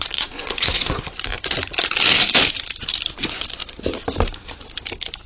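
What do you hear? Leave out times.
Shrink wrap and packaging of trading card hanger boxes crinkling and tearing as they are cut and ripped open. The sound comes in several loud rustling stretches with a few sharp clicks between them.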